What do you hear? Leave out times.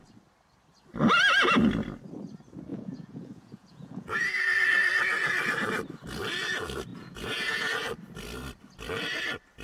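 A foal whinnying again and again.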